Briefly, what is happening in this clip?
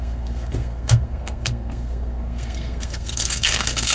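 Trading cards being handled at a table: scattered light clicks and taps and a few brief swishes of cards sliding, over a steady low hum.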